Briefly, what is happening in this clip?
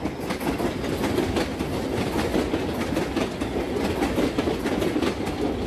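Electric multiple-unit commuter train running past close by, its wheels clacking over the rail joints.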